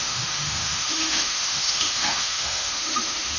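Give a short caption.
Kamote (sweet potato) sticks frying in oil and melted sugar in a wok, a steady sizzle, with a few short clicks and scrapes from the spatula stirring them.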